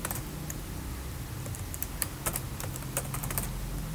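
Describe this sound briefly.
Computer keyboard typing: faint, irregular keystrokes, scattered unevenly, over a low steady hum.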